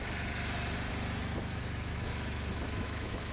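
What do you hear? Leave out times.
An engine running at a steady speed, a low even drone.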